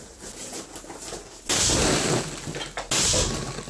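Two suppressed rifle shots about a second and a half apart from a 5.45 mm Kalashnikov fitted with a BRT gas-relief suppressor, firing 7N6 rounds. Each shot cracks sharply and then rings out through the room's echo for about a second.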